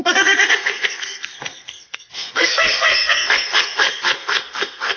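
A person laughing in quick, high-pitched 'ha-ha' pulses, in two runs with a short break about two seconds in.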